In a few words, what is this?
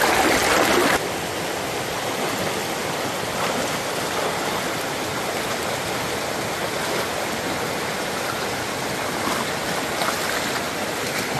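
water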